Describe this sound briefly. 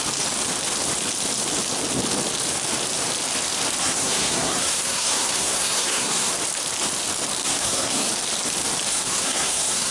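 Steady rain pouring down in a thunderstorm.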